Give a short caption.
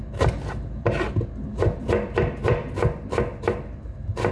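Kitchen knife chopping red onion on a cutting board.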